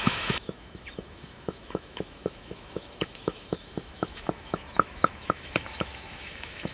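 Stone pestle tapping in a small stone mortar, about four light knocks a second, crushing black pepper. Birds chirp faintly behind it.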